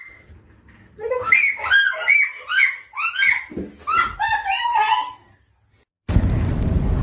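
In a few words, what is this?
laughter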